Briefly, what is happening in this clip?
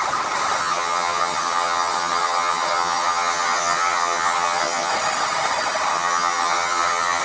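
Electric heat gun blowing hot air steadily onto the plastic wrapped round a glass jar, melting its edges down.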